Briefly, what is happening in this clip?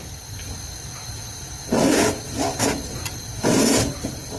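Kitchen knife chopping an onion on a plastic chopping board.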